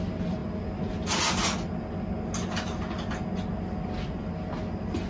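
A steady low background hum with one brief, louder handling noise about one and a half seconds in and a few faint clicks.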